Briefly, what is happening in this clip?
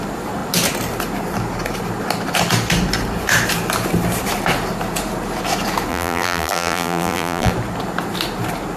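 A small cardboard box and a plastic snap-off utility knife handled on a tabletop while the box's seal is slit open: scattered sharp clicks, taps and short scrapes, a few louder knocks among them.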